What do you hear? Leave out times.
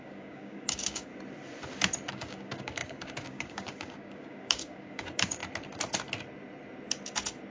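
Typing on a keyboard: irregular runs of key clicks broken by short pauses, over a steady low hum.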